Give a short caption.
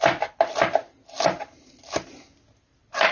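Large kitchen knife finely chopping shredded Savoy cabbage on a plastic cutting board.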